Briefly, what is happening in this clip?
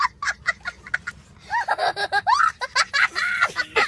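A child laughing hard.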